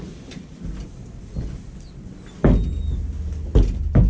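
A horse's hooves thudding on a horse trailer's floor as it is led up and steps aboard: a few light knocks, then three heavy thumps from about halfway through.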